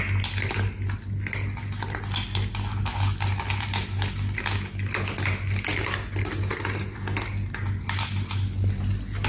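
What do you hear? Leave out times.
Several cats crunching dry kibble, a dense, irregular run of crisp crunches from many mouths at once, over a steady low hum.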